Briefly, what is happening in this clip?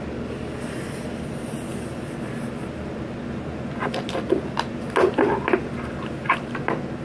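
Low room hum.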